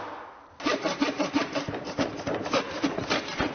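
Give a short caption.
Hand meat saw with a metal frame cutting through deer bone in a whitetail carcass. A couple of knocks come first.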